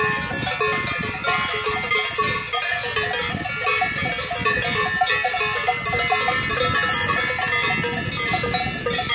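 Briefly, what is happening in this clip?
Cowbells on a herd of cattle, many bells at different pitches clanging continuously and unevenly as the cows walk.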